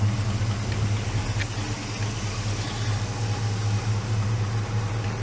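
Squarebody Chevrolet pickup's engine idling steadily and loudly, a deep even hum, cutting off abruptly just before the end.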